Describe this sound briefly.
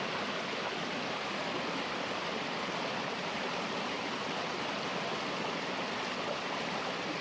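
Running water from a stream: a steady, even rush.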